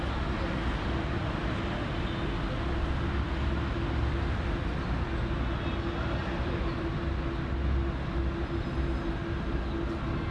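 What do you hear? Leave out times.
Electric tram on the Ramleh line running with a steady whine over a rumble.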